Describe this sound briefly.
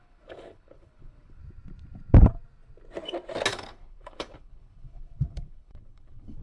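Panasonic NV-HD635 VCR's open tape transport mechanism clicking, clunking and whirring in a string of short bursts.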